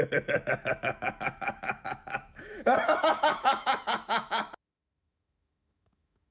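A man laughing hard in quick, rhythmic bursts, louder again about two and a half seconds in, then cutting off suddenly.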